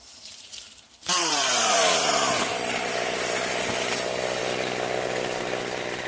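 Chainsaw engine starting abruptly about a second in, its pitch falling as the first rev dies away, then running at a steady idle.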